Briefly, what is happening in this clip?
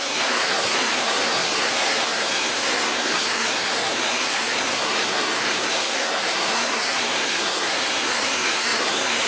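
Waterfall.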